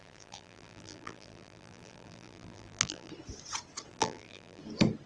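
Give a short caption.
Tarot cards being handled and laid down on a wooden tabletop: a few faint clicks.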